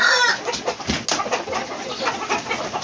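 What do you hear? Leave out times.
Roosters crowing.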